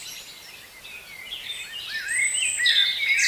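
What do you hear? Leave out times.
Several birds chirping and singing, many short quick calls overlapping in busy spells with brief lulls between them.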